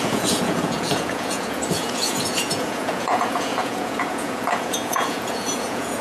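Scattered light clicks and clinks of an original-style 50 mm Husqvarna 372 chainsaw cylinder being handled and test-fitted onto a crankcase. A few sharper knocks come in the second half.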